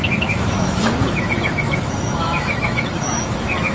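A small bird chirping in quick runs of four or five short notes, repeated about every second, over steady outdoor background noise.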